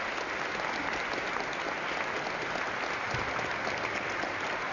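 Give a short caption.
Audience applauding with steady, even clapping.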